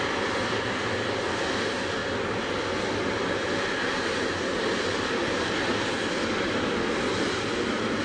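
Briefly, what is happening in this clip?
Etihad Airways Boeing 777 taxiing past, its twin GE90 jet engines running at low taxi thrust with a steady hum and faint whine.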